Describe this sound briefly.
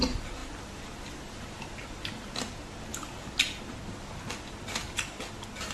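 Close-up chewing of soft fruit.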